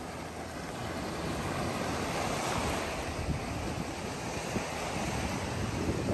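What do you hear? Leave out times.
Small waves breaking and washing up over a pebbly, rocky shore, with wind rumbling on the microphone.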